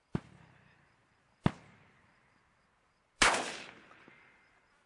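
Three shotgun shots about a second and a half apart, each followed by a short echoing tail; the third is the loudest and rings on longest.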